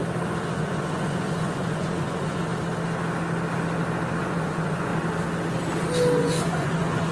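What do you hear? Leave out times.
Heavy diesel engines of a bus and a lorry running close by at low revs: a steady low hum with engine noise.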